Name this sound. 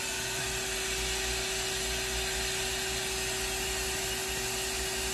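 lathe spindle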